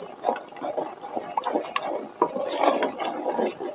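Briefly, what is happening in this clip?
A small metal spoon stirring a thickening white sauce in a pot: soft swishing through the liquid, with irregular clinks and scrapes of the spoon against the pot.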